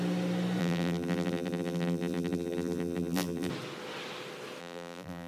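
Steady hum of running shop machinery, several even tones held level, that cuts off suddenly about three and a half seconds in, just after a sharp click.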